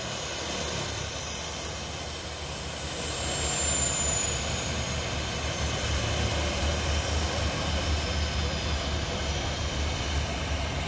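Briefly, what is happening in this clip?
The OV-10D+ Bronco's twin Garrett T76 turboprop engines running on the ground during engine trimming.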